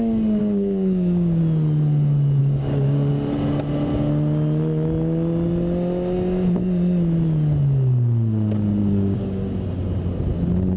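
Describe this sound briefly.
Lotus Exige engine heard from the open cockpit on a track lap, revving up and easing off through the corners.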